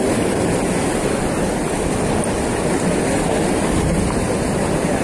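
Sea surf washing over the shoreline rocks: a steady rushing noise.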